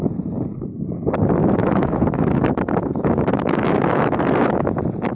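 Wind buffeting the microphone in rough gusts, growing louder about a second in, with a few sharp crackles.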